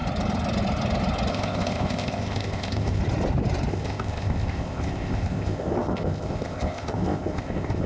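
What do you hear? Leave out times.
Diesel locomotives running in a rail yard, a steady low rumble, with a switcher moving slowly along the tracks.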